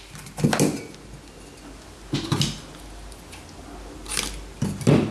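Clear adhesive tape being pulled off its roll and pressed around a drink can, heard as several short crackling bursts, with two louder handling sounds near the end.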